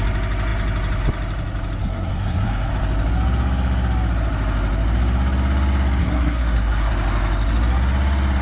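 Engine of a small canvas-topped off-road 4x4 running under load as it crawls up out of a ditch: a steady low drone, with the revs rising and falling several times from about three and a half seconds in.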